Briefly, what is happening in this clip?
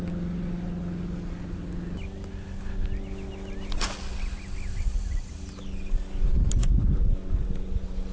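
Spinning rod and reel being cast and retrieved: sharp clicks and quick swishes several times, with gusts of wind on the microphone.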